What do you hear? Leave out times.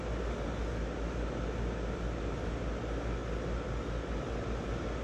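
Outdoor central air-conditioning condensing unit running steadily: the condenser fan and compressor giving an even hum and rush, with a faint steady whine.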